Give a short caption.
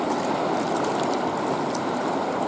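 Steady rushing of a river flowing.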